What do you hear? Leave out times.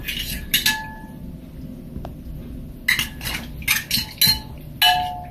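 Dishes and utensils clinking on a kitchen counter: many short, irregular clinks in clusters, some ringing briefly, as bowls and tableware are handled.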